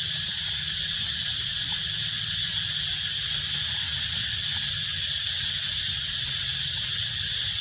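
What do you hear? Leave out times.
Steady, loud, high-pitched insect drone that goes on without a break, over a low rumble.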